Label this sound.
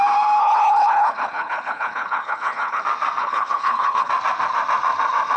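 model locomotive sound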